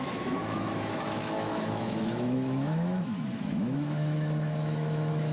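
Jet ski engine running hard through turns, its whine shifting up and down in pitch. About three and a half seconds in it dips sharply and climbs back, as if throttled off and on again, then holds a steady pitch.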